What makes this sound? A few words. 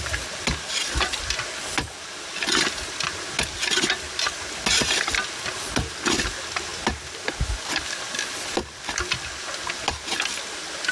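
shovel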